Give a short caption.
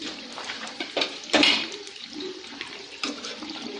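Batata vadas deep-frying in hot oil in a kadai.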